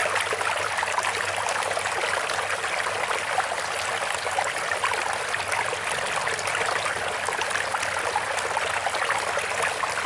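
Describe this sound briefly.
Steady running water, like a flowing stream, with an even rush that sits high and has little bass.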